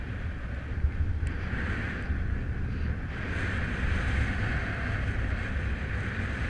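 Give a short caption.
Wind rushing over the microphone of a camera on a road bike riding fast on wet tarmac: a steady low rumble with a higher hiss that swells and briefly drops away several times.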